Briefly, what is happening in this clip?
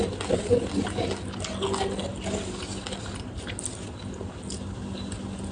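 Close-miked eating of fried quail with rice: wet chewing with scattered bites, crunches and mouth clicks, busiest in a few spells, over a steady low hum.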